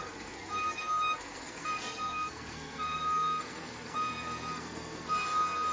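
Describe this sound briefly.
Battle LET2 garbage truck with a McNeilus ZR automated side-loader body, working loudly with a heavy running rumble and repeated sharp knocks and clatter.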